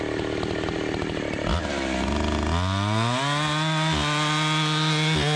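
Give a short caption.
Husqvarna chainsaw running at full throttle, cutting a large log.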